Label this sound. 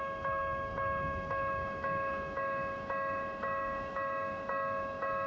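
crossing bell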